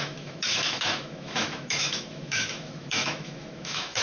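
Metal potato masher mashing boiled carrots in a stainless steel pot: a run of uneven metal clanks against the pot, about two a second.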